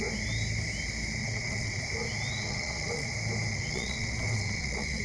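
Outdoor insect chorus: a steady, high, continuous trilling of crickets or similar insects, with short rising chirps every second or so and a low uneven rumble underneath.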